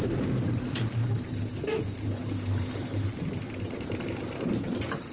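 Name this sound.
outboard motor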